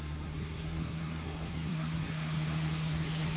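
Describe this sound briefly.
Infiniti FX35's 3.5-litre V6 engine running at a steady low pitch as the SUV approaches, growing gradually louder.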